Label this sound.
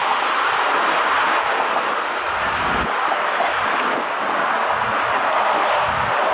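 steam locomotive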